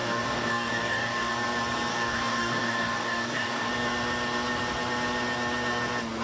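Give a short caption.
Tomos moped's two-stroke engine running at steady high revs while riding.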